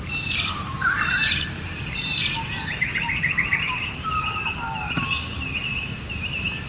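Several birds calling faintly at dawn: short high chirps, a quick trill about two and a half seconds in, a run of repeated notes, and a rising call near the end, over a faint low background rumble.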